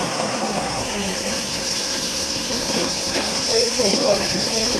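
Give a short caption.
A steady hiss with faint, indistinct voices murmuring in the background.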